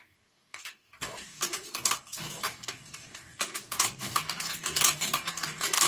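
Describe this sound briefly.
Industrial leather sewing machine stitching thick leather with bonded nylon thread: rapid, even needle ticking over the motor's hum in two runs.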